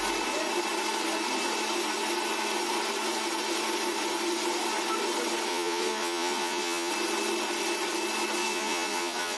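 Electric mixer grinder running steadily at speed, blending bananas with milk and sugar in its jar: a loud, even motor whir with a steady hum in it.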